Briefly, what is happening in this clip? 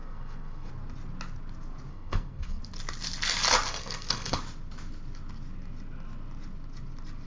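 Plastic hockey card pack wrappers being torn open and crinkled by hand, in two short bursts.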